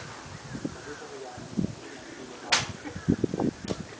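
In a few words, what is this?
golf shot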